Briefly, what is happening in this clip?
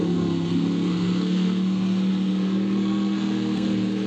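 Jeep CJ's engine held at steady high revs as it churns through a deep mud bog.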